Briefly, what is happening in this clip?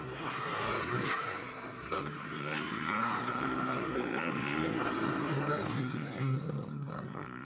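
Motocross dirt bike engines revving hard as the bikes race past over a jump, the pitch climbing and dropping again and again with the throttle and gear changes, several bikes overlapping at once.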